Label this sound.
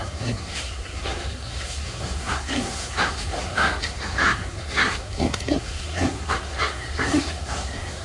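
pig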